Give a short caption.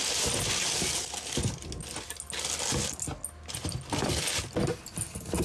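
Hands unpacking boxed goods: rustling and crinkling of paper and plastic packaging with irregular clicks and taps of cardboard.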